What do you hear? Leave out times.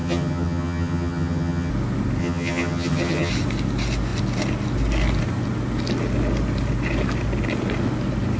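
Soft, scattered crackling and rustling of loose soil as a common rain frog burrows into it, in small clusters of clicks, over a steady low hum.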